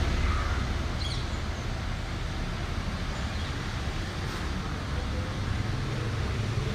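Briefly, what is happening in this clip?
Steady low rumble of road traffic, with a crow cawing now and then.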